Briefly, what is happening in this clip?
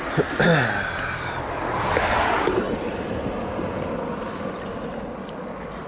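Steady rumble of wind on the microphone.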